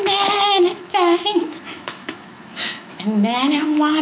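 A woman's voice drawn out in sung, humming tones while she eats a cookie. A quieter stretch in the middle holds a few faint clicks.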